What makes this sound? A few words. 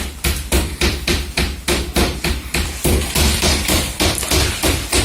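tapping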